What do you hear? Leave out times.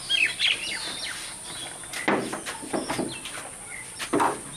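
Hammer knocking on a wooden door as it is fitted.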